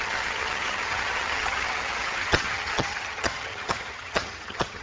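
Studio audience applauding, the clapping fading as tap shoes begin striking the wooden stage about two and a half seconds in. The taps are sharp, single and about two a second.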